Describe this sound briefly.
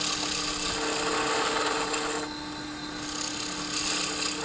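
Wood lathe spinning a wooden tool handle with a steady hum.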